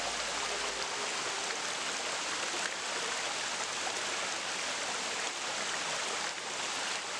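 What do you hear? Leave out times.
Shallow rocky stream flowing, a steady even rush of running water.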